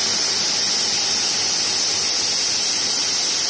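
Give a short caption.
Multiblade block cutter's large diamond saw blades cutting through a stone block under water spray: a steady, high-pitched whine over the hiss of spray.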